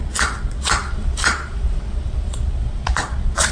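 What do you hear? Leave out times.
A series of short, sharp clicks or taps over quiet room noise.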